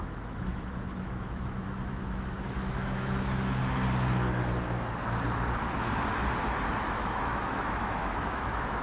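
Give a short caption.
City street traffic.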